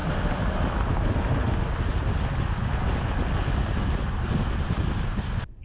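Heavy wind buffeting the microphone of a moving car, a loud low rumble mixed with road noise. It cuts off suddenly near the end, leaving much quieter vehicle sound.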